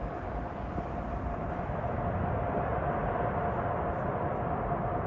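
Jet engines of a large airliner running as it rolls out on the runway after landing: a steady rushing noise with a steady whine.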